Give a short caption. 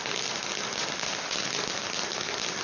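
Bright Star Vapouriser giant finale fountain firework burning: a continuous hissing spray of sparks, thick with fine crackling.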